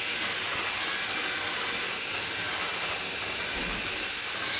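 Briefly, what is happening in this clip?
Traxster II tracked robot's drive motors and tracks running on a hard floor: a steady, noisy mechanical running sound.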